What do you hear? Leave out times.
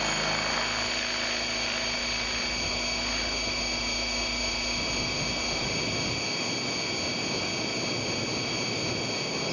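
A stretched Trex600 electric RC helicopter with 690 mm blades, heard from directly beneath: a steady high motor and gear whine over the rotor's hum.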